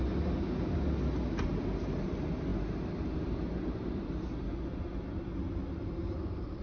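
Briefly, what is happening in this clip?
Car wash machinery running with a steady rumble and hiss, heard from inside a car and fading gradually as the car pulls away from the tunnel exit.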